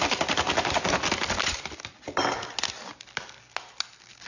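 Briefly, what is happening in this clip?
Stiff clear plastic packaging crinkling and crackling as it is wrenched and torn open by hand.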